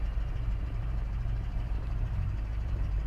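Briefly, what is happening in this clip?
Car engine running at idle.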